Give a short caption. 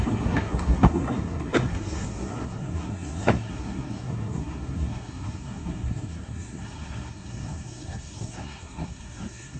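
A steam-hauled goods train rolls past as it pulls out: the wagons rumble along with irregular clacks and knocks from the wheels and running gear. The sound fades away as the brake van draws off into the distance.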